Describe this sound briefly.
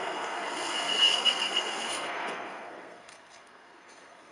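Metal lathe running, its chuck spinning a steel shaft while a cutting tool works at a shoulder.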